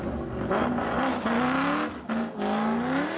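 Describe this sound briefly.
Car doing a burnout: the engine revs up and down repeatedly over the noise of the rear tires spinning on the pavement.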